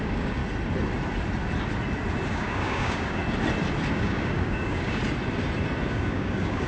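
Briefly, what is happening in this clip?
Freight train of boxcars rolling past close by: a steady rumble of steel wheels on rail.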